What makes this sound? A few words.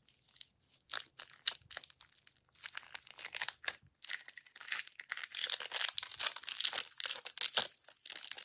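slime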